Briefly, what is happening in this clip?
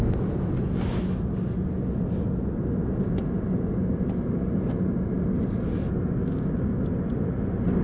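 Steady in-flight cabin roar of an Airbus A330-900neo in cruise, engine and airflow noise heard from a window seat over the wing.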